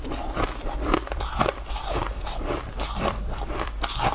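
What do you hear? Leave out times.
Close-up crunching of packed frozen ice being bitten and chewed, a dense run of crisp crunches.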